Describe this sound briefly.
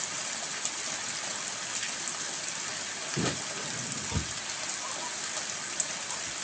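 Steady rain falling, a dense even hiss with scattered sharp drip clicks.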